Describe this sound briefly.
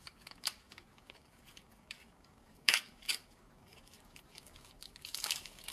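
Scattered metallic clicks, clinks and rustling from hand tools and parts being handled at a car's front brake caliper.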